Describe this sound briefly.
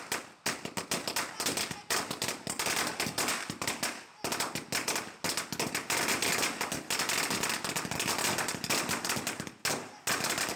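A 1000-wala string of firecrackers going off: a long, rapid, unbroken crackle of small bangs, with a few brief lulls.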